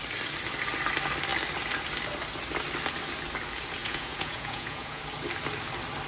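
Sliced onions frying in hot oil in a large stainless-steel pot: a steady sizzle full of fine crackles, fading slightly toward the end, as a fresh batch of onions hits the oil.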